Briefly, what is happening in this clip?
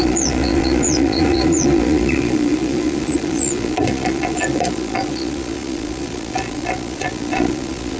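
A small songbird calling.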